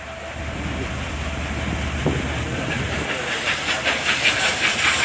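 Peppercorn A1 Pacific steam locomotive 60163 Tornado working hard as it gets away, growing steadily louder as it nears, with a deep rumble beneath. About two and a half seconds in, its rapid, even exhaust beats come through plainly over the hiss of steam.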